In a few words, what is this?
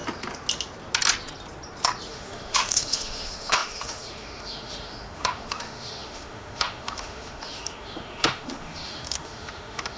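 air rifle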